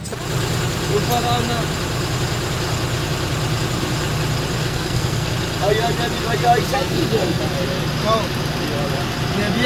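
A truck's diesel engine idling steadily, heard from inside the cab, with faint voices in the background.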